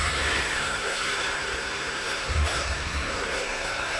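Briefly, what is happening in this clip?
Pet grooming force dryer blowing air through its hose and nozzle at a dog's coat, a loud steady rush of air with a steady hum.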